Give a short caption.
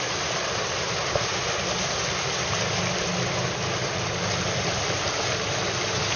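Motor yacht under way: a steady low engine drone beneath a constant rush of water and wind noise.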